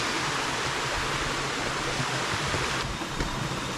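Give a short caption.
A clear hill stream flowing over rocks, a steady rushing of water.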